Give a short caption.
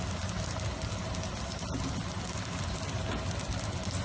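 Feteer pastry frying in ghee on a hot metal tray: a steady sizzle with many small crackles and pops.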